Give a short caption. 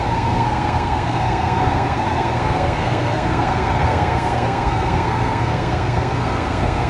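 Steady running noise inside a Breda P2550 light-rail car at speed: an even rumble of the wheels on the rails and the car's running gear, with a constant hum above it.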